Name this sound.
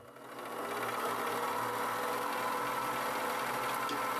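metal lathe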